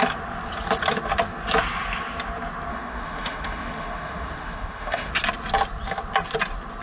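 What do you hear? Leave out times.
Irregular taps, knocks and scratches from a blue tit moving about and pecking at the feeding station inside a wooden birdhouse. Under them runs a faint steady hum.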